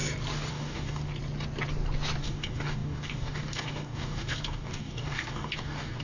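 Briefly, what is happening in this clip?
People eating with chopsticks: chewing and small clicks of chopsticks and utensils against bowls.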